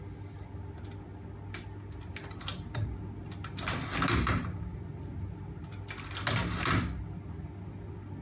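Homemade magnet engine rig, a chain-and-sprocket drive with a crank of stacked neodymium magnets and a cast-iron weight-plate flywheel, spinning up in two short clattering bursts about three and a half and six and a half seconds in. A few light clicks come before them, over a steady low hum.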